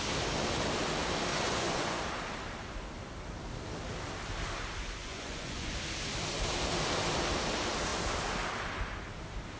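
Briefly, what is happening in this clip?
Sea waves breaking on a beach of round pebbles (mongdol), with the stones rattling in the wash.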